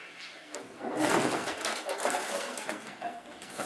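Peterbilt truck's tilt hood being opened: a sharp latch click at the start, then, from about a second in, a run of clattering and rubbing as the fiberglass hood is pulled forward on its hinges.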